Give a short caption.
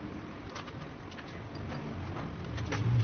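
Scattered light metallic clicks and taps as Honda CG125 gearbox parts are handled and seated in the aluminium crankcase, over a low background of street traffic.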